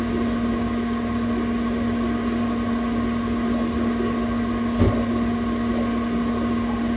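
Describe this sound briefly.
Egg incubator's fan running with a steady, even hum.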